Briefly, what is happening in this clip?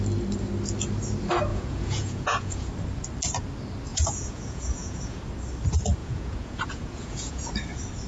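Several separate, sharp clicks of a computer mouse and keyboard keys, spread apart in near quiet.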